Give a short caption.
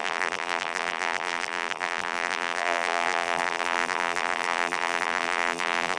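Theatre audience applauding a ballet solo.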